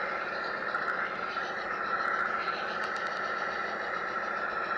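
G scale model train running along the track, heard close up from on board: a steady motor and gear whine with wheel-on-rail noise, its pitch drifting slightly, and a few faint clicks.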